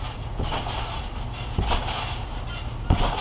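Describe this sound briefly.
Bodies landing on a trampoline mat.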